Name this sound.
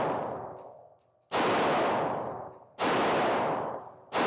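pistol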